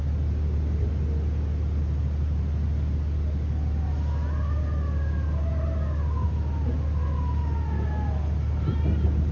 Niaqornat, Grønland - Bygdelyde
The ambiance and dog sounds of the small village Niaqornat in the late evening. Recorded with a Zoom Q3HD with Dead Kitten wind shield.
18 June 2013, 22:15